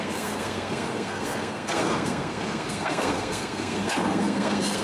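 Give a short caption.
Freight train boxcars rolling past at close range: a steady rumble of wheels on rail, broken by a handful of sharp knocks from the cars and wheels.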